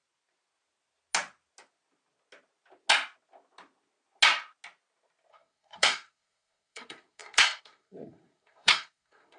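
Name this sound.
magnetic balls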